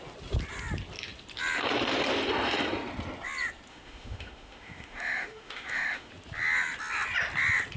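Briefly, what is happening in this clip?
House crows cawing: many short, harsh caws from several birds, repeated at irregular intervals.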